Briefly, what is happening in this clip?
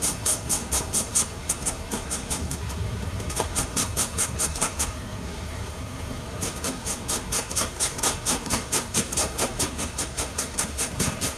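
A light green pencil hatching on toned paper.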